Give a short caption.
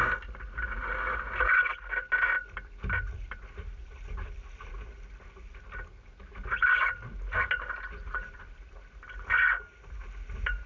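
An RS 600 sailing dinghy under way: steady wind rumble on the microphone, with water rushing and splashing against the hull in irregular surges, and scattered sharp knocks and taps from the boat.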